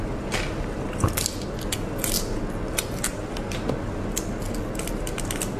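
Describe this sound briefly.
Soy-sauce-marinated shrimp being pulled apart and peeled by hand: the shells crack and crackle in irregular clusters of sharp snaps and clicks.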